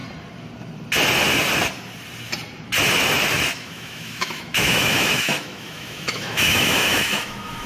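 Compressed air hissing in four short bursts, about two seconds apart, from a pneumatic press working on a stack of small rubber tyres, with a short click between bursts.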